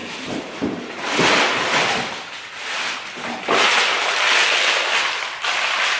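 Sheets of newspaper being crumpled and rustled in two stretches, the louder one starting about four seconds in and stopping short near the end.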